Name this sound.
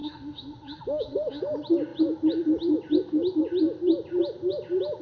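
coucal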